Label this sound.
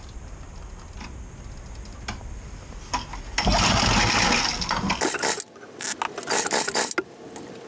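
pull-start engine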